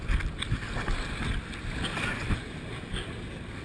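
Shallow seawater lapping and splashing right around the microphone at the water's edge, with a few sharp irregular splashes, the loudest about half a second in.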